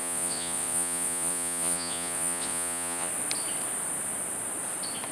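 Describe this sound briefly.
High-pitched insect drone that swells and fades in two long waves, over a steady rush of surf, with scattered short chirps.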